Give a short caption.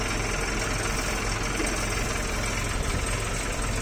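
Mahindra tractor's diesel engine idling steadily, with a low, even hum.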